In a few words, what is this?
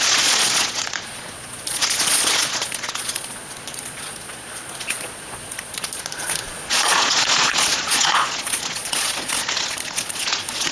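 cat tunnel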